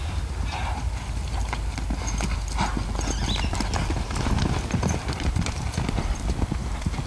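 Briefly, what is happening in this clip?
Hoofbeats of a ridden horse moving over a dirt arena, a scatter of dull knocks over a low rumble like wind on the microphone.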